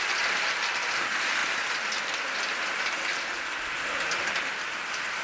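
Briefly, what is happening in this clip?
Walnuts in the shell clattering and rattling as they tumble inside the rotating perforated steel drum of a three-grade walnut sizing machine, heard close up from inside the drum.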